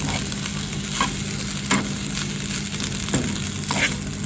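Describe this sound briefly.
Fried rice sizzling in a frying pan while a metal spoon stirs and turns it. Several sharp scrapes and knocks of the spoon against the pan come through the steady sizzle.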